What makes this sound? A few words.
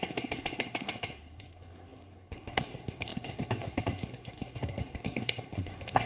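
paintball marker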